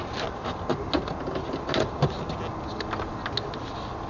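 A few light clicks and taps as a wire is pressed under a car's plastic door-sill trim and rubber door seal by hand, the sharpest about two seconds in.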